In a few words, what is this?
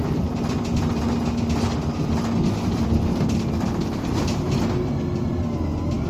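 bus engine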